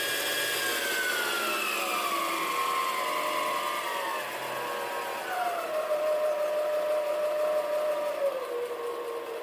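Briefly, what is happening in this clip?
Sieg mini lathe's variable-speed motor and spindle running with a whine that climbs in pitch in steps as the speed knob is turned up to about 2400 rpm.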